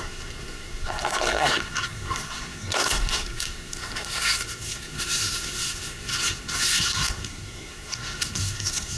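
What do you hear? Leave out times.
Hands handling packaging: a cellophane sleeve and plastic wrappers crinkling, paper and cardboard rustling in irregular short strokes, with a few sharp taps.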